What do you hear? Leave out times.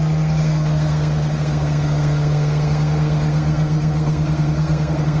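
Wirtgen SP-15 slipform kerb paver running as it slipforms a concrete kerb, its six mould vibrators going: a steady, loud hum on one pitch.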